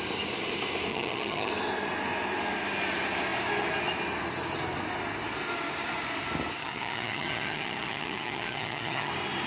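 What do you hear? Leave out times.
Diesel engines of heavy earthmoving machines working, their level rising and falling.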